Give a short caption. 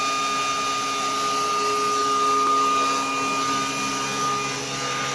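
Stainless steel hammer-and-fluted-disc pulverizer mill running at speed with a steady high whine while dry granular material is fed into its hopper and ground.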